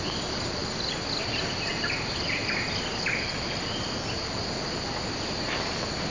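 Forest insect chorus, a steady high-pitched drone, with a few short bird chirps that fall in pitch between about a half and three seconds in. The sound fades out near the end.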